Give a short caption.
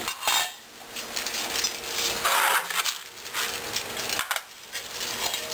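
Cat food bowls and dishes clattering and clinking.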